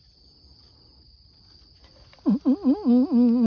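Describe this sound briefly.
Insects droning, one steady high-pitched buzz throughout.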